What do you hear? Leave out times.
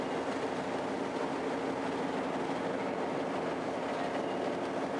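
Tour boat's engine running steadily at cruising speed: a constant drone under a rushing noise of water and wind.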